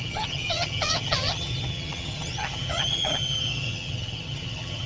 United States Minor Outlying Islands - Laysan albatross soundscape ...
Laysan albatross soundscape ... Sand Island ... Midway Atoll ... bird calls ... laysan albatross ... canaries ... bristle-thighed curlew ... open lavalier mics on mini tripod ... background noise ... Midway traffic ... handling noise ... some windblast ...